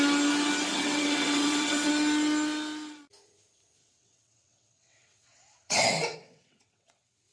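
Sujata Dynamix mixer grinder running at full speed with a steady high whine, grinding fresh leaves and a little water into a paste. It is switched off about three seconds in and cuts out quickly. A brief loud burst follows about five and a half seconds in.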